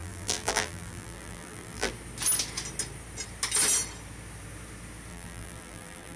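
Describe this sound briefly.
Metal hand tools and loose parts clinking and knocking against a Honda BYBA automatic transmission case as it is taken apart, in short irregular clusters of sharp clanks, over a steady shop fan hum.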